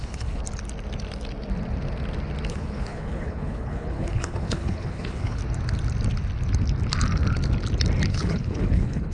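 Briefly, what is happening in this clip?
Car driving: a steady low rumble of engine and road noise.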